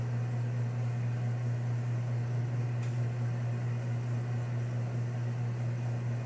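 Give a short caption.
Lathe's electric motor running steadily, a low, unchanging hum.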